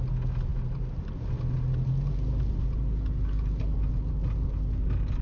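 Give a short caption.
Car driving on a wet road, heard from inside the cabin: a steady low engine and tyre rumble.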